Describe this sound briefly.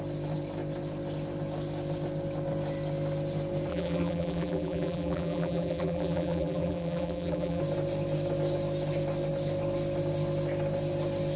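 Aquarium air pump running with a steady electric hum.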